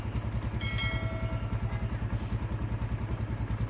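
Kawasaki Barako motorcycle's single-cylinder four-stroke engine idling steadily, with even, regular exhaust pulses.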